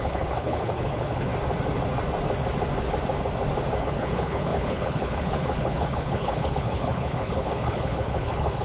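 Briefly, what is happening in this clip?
A moving train running steadily on the rails, its wheels clattering at an even level throughout.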